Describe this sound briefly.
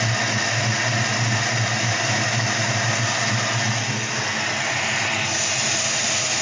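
Ford Mustang's 5.0-litre (302) V8 idling steadily, heard up close in the engine bay with the serpentine belt and its accessories spinning, and a steady high whine over the idle. The owner hears a weird noise somewhere on the serpentine belt drive.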